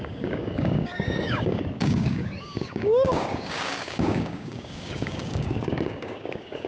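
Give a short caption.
Consumer fireworks going off close by: a ground fountain crackling and popping.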